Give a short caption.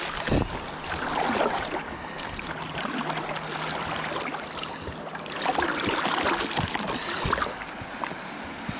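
River water sloshing and splashing around a floating hard plastic case as it is pushed under and bobs back up, over the steady rush of the river.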